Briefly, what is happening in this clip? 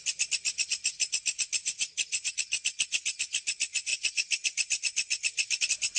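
Walang kecek, a bush cricket or katydid, calling.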